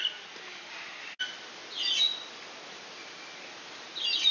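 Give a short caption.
Small birds chirping.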